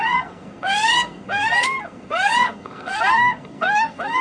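Juvenile Australian magpies giving their begging calls, a run of short rising-then-falling squawks, roughly two a second: the hungry chicks pleading for food.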